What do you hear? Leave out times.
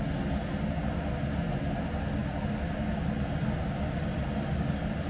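Steady low rumble with a hiss over it, from kitchen appliances running at the stove.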